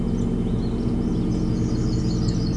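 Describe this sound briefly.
Bird chirps and short trills at intervals over a steady low hum from the nest-camera feed.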